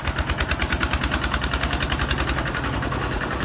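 Kubota RT-120 two-wheel tractor's single-cylinder diesel engine chugging with a rapid, even beat as it tows a loaded trailer.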